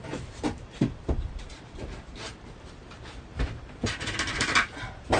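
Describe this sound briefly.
Scattered knocks, taps and bumps of wooden tongue-and-groove wall planks being pressed and tapped into place by hand.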